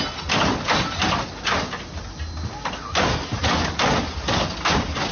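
Hydraulic lowrider hopping its front end: a run of sharp slams and clanks, about three a second, with a short break a little before halfway.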